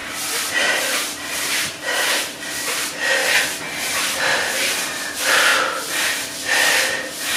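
A woman breathing hard and rhythmically from exertion mid-workout: short, forceful breaths, about two a second.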